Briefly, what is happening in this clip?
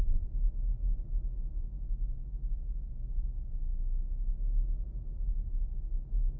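Low, steady rumble of a car's engine and tyres heard from inside the cabin through a dashboard camera's microphone, with a few short thumps.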